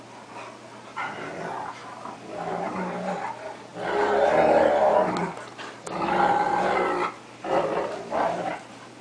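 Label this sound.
dog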